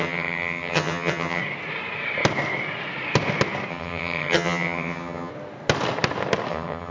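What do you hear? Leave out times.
Fireworks display: aerial shells bursting in rapid, overlapping bangs with continuous crackling between them.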